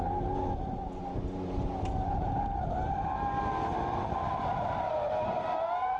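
Porsche 997's flat-six engine pulling hard through an autocross course while the tyres squeal through the turns, the squeal wavering in pitch and rising near the end. The sound cuts off suddenly just before the end.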